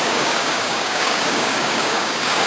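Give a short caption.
A steady rushing noise, with a couple of brief clicks.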